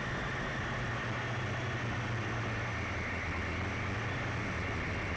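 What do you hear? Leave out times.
Syma X1 toy quadcopter's four small electric motors and propellers buzzing steadily in flight, loud and close as heard by the camera mounted on the craft, with a steady whine over a low hum.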